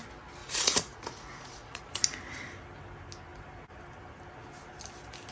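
Paper washi sticker strip being peeled off its backing sheet and handled: a short scratchy peel about a second in, then faint rustling with a few small clicks.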